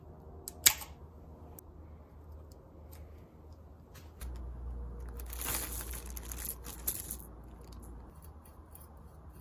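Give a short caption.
Hand work on a bicycle's front derailleur and chain drivetrain.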